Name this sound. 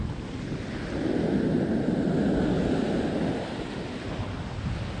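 ocean waves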